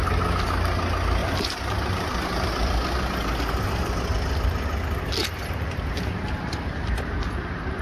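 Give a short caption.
Car and road traffic noise: a steady low rumble with a handful of sharp clicks or knocks scattered through it.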